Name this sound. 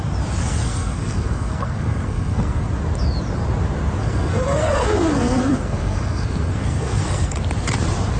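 birds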